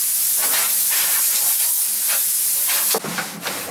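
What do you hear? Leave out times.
Compressed-air line hissing as it blows dust off sanded oak.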